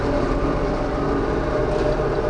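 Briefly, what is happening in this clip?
Ursus 3502 tractor engine running steadily under load, driving a mower that shreds pruned orchard branches.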